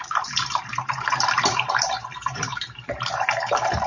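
A thin stream of water from a bathroom faucet running into the sink basin, splashing around the drain.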